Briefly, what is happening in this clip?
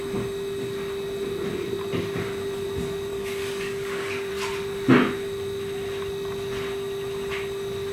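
A steady hum, with a few short knocks scattered through it.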